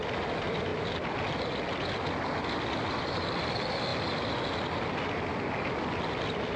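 Steady road noise of a car driving: engine and tyre noise at an even level, with a faint high hiss that swells and fades in the middle.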